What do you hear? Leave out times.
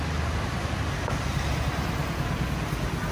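City street traffic: a steady rumble of passing vehicles.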